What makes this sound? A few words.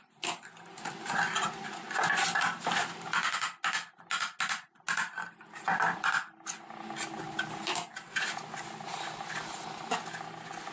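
mallet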